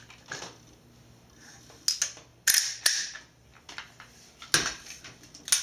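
About half a dozen sharp metallic clicks and clacks from an AR-15 rifle being reassembled by hand: the upper receiver is swung shut onto the lower and the rear takedown pin is pushed home. The loudest snaps come a little under three seconds in and again near five seconds.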